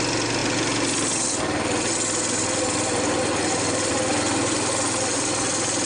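Coleman BT200X mini bike's 196cc single-cylinder four-stroke engine running steadily at low throttle while the bike rolls over grass, under a loud, even rushing noise.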